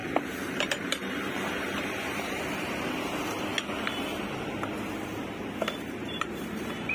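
Steel tyre levers clinking and scraping against a Bajaj Pulsar 150's alloy wheel rim as the tyre bead is pried over the rim by hand: a handful of sharp, irregular metal clicks over a steady background noise.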